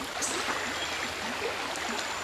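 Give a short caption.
Forest stream running steadily, with a continuous high-pitched insect tone and scattered short, high chirps.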